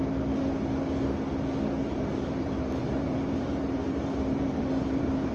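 A steady background hum: even noise with one constant low tone, unchanging throughout, like a fan or motor running.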